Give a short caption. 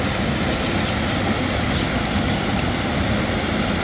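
Steady rushing outdoor noise with no distinct events.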